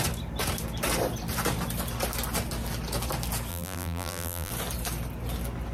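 A horse's hooves stepping on sandy dirt as it is led on a lead rope, then shuffling as it stands: scattered soft thuds and scuffs.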